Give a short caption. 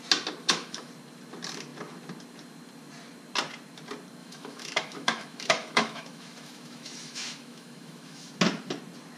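Socket ratchet with an extension working the 10 mm bolts of a car's battery tray: scattered metallic clicks and clinks, irregular.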